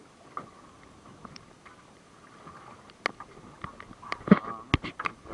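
Water slapping and knocking against the side of a small fishing boat at sea, quiet at first, then a quick run of sharp knocks and splashes in the second half. A faint steady whine sits underneath.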